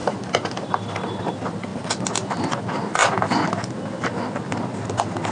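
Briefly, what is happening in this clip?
Flat-blade screwdriver prying at the seam of a plastic earbud charging case: scattered small plastic clicks and scrapes.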